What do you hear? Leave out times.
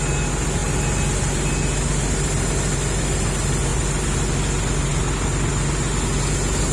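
Heavy diesel engine running steadily at a constant speed, a low even hum with no revving.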